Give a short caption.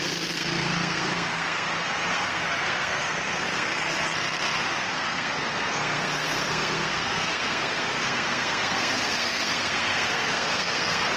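Steady road traffic noise from passing cars and trucks, swelling several times as louder vehicles go by.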